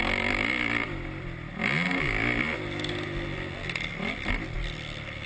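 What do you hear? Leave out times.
Racing quad's engine revving hard as it pulls up through the gears, again and again.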